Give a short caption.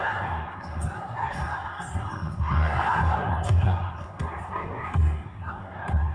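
Volleyball gym din: many overlapping voices calling and chattering, with repeated thuds of volleyballs being hit and bouncing on the hardwood floor, echoing in the large hall.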